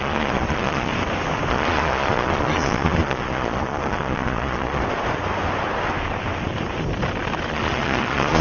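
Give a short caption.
Strong wind buffeting the microphone over rushing sea water as a motor yacht runs through choppy water.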